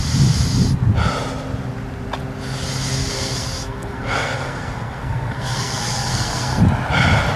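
Heavy breathing of a runner walking to recover after a three-minute running interval, a loud breath every second or two.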